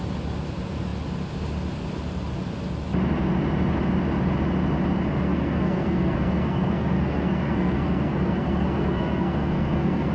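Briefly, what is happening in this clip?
Car ferry's engines running steadily under way: a loud, low, pulsing hum.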